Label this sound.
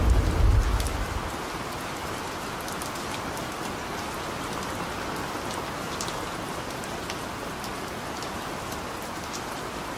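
rain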